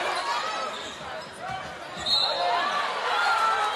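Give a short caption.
Basketball game sound in a gym: a crowd shouting and cheering in swells, with a basketball bouncing on the hardwood floor.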